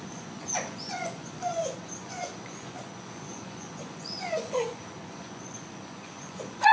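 Siberian husky whining softly, a handful of short whines that fall in pitch, then one loud yowl near the end as it 'talks'.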